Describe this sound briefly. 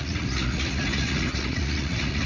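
Freight train of covered goods wagons rolling past: a steady rumble with the clickety-clack of wheels over rail joints.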